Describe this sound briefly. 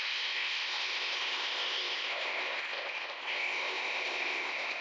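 Corded electric fillet knife running and sawing through crappie fillets, its motor pitch sagging briefly several times as the blades meet resistance.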